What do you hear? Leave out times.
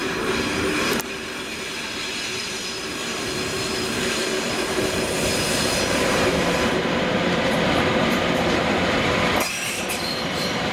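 DR class 232 'Ludmilla' diesel locomotive 232 079 running light through a rail yard, its V16 diesel and turbocharger running with a steady whine and its wheels squealing through the points. It comes up close, passes, and draws away.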